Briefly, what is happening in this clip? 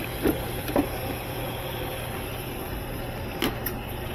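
Irregular knocks, clicks and clatter of a washing machine's sheet-metal cabinet and plastic top being pried and lifted by hand, some of them sharp and loud.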